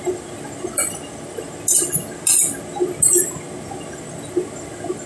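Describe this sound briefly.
Two metal forks mixing and lifting saucy instant noodles on a ceramic plate: irregular wet squishing and light clinks of fork against plate.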